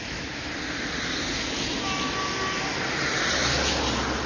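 A road vehicle passing by: a rushing tyre-and-engine sound with a low rumble that swells to a peak just before four seconds in and then eases off, with a brief faint tone about two seconds in.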